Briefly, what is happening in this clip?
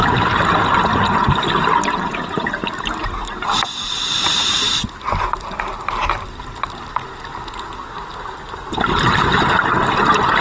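Scuba diver breathing through a regulator.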